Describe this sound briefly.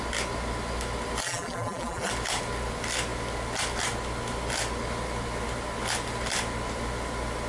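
3x3 speedcube being turned by hand: irregular sharp plastic clicks as its layers are twisted and snap into place, sometimes in quick pairs, at the unhurried pace of scrambling between timed solves. A steady low hum and a faint high tone run underneath.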